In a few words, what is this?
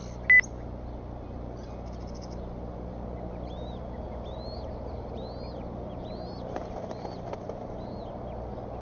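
bird chirps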